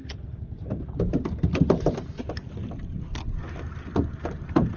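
Water lapping and knocking against the hull of a small open boat, with irregular short knocks and wind on the microphone.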